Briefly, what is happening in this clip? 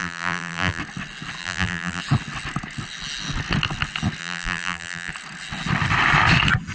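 Shallow river water splashing and sloshing in irregular bursts as a hooked mandarin fish is played toward the bank, with scattered knocks and rubbing from handling close to the camera.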